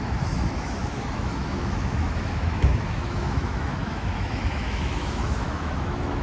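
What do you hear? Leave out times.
Outdoor town ambience dominated by a steady low rumble of road traffic.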